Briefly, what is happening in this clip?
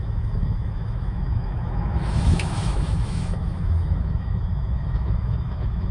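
Steady low rumble.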